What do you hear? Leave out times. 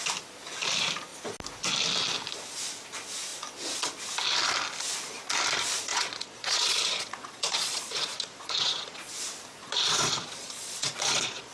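Tiny electric drive motor and plastic gears of a 1:32-scale radio-controlled Ferrari 458 toy car whirring in short, irregular spurts as it is driven, with clicks in between.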